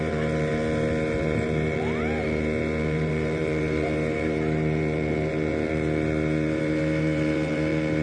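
Motorboat engine running steadily, a constant pitched hum that holds the same note throughout.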